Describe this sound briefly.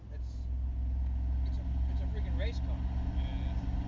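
Inside the cabin of a 1979 Ford Fairmont with a small-block Ford V8, the engine is running steadily under way with road noise.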